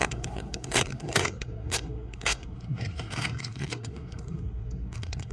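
Clear plastic transfer tape crackling and snapping in irregular bursts as it is peeled off vinyl registration letters and handled, the crackles thinning out in the second half.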